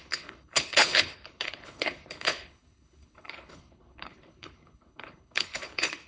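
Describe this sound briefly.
Metal awning bracket being fitted over bolts in an aluminium awning track.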